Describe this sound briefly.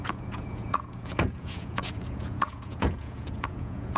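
Tennis balls struck with a racket on an outdoor hard court.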